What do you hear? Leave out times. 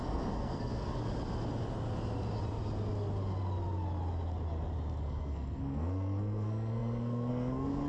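Yamaha Viper snowmobile's three-cylinder four-stroke engine running under the rider.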